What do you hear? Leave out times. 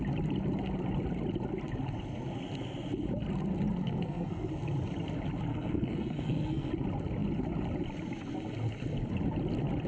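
Underwater sound of a scuba dive picked up through a camera housing: a steady muffled rumble.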